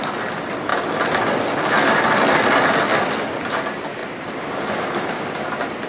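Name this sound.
rain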